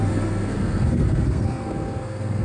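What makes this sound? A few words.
engine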